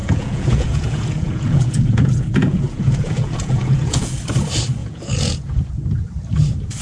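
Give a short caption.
Wind buffeting the microphone and sea noise on an open boat deck: a steady low rumble.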